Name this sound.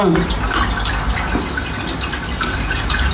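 eating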